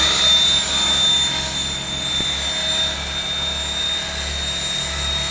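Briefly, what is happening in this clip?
Mikado Logo 600 electric RC helicopter in flight: the rotor blades and motor make a continuous whine and whir that swell and sweep in pitch several times as it passes the camera.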